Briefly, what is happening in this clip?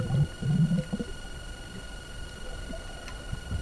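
Muffled underwater sound picked up by a camera beneath the surface.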